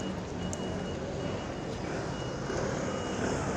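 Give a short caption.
City street traffic with a motor vehicle passing close by.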